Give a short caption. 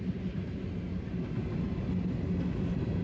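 Freight train cars rolling past at speed: a steady low rumble of steel wheels on the rails.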